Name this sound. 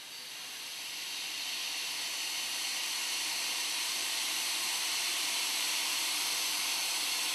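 steam locomotive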